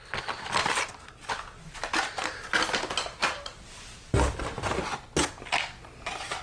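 Hot Wheels blister-packed cars, cardboard cards with plastic bubbles, being handled and pulled from a cardboard case: a run of sharp clicks, crinkles and taps, with a dull thump about four seconds in.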